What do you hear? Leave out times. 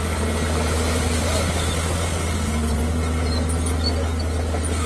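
Heavy diesel earthmoving machinery running at work with a steady low drone, its engine note rising and falling several times as it is worked.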